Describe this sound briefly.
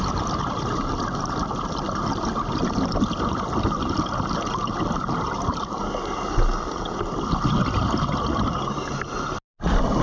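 Underwater noise picked up by a diver's submerged camera: a steady rushing hiss with bubbling.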